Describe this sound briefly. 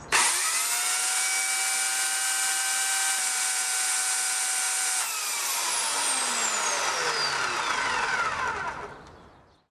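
Oregon corded electric chainsaw test run with no load.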